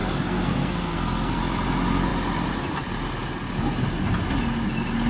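JCB backhoe loader's diesel engine running steadily under load while its front bucket tips soil into a dump truck and the machine backs away.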